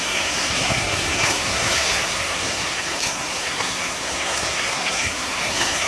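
Steady wind buffeting the microphone over waves washing on a beach.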